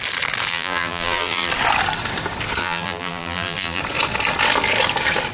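Crinkling and crackling of a plastic food packet handled in the hands, with several sharp crackles spread through.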